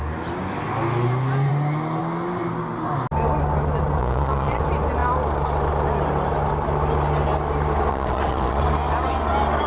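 A car driving past with its engine note rising as it accelerates. After a sudden cut, a steady low drone runs on under people talking.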